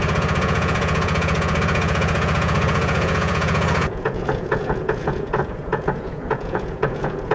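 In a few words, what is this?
pump engine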